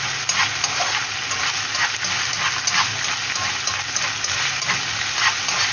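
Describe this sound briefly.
Chopped preserved radish sizzling in hot oil in a nonstick wok as it is stir-fried, with frequent clicks and scrapes of the stirring utensil against the pan.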